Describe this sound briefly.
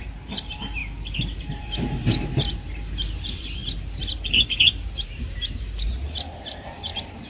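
Red-whiskered bulbul nestlings begging in the nest: a fast, steady series of short, high chirps, over a low rumble.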